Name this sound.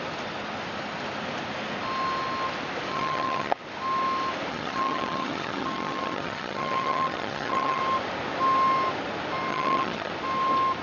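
backup alarm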